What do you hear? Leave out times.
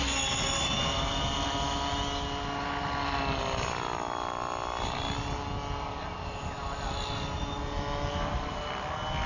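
Align T-Rex 550E electric RC helicopter's Kontronik Pyro motor and rotor head spooling up.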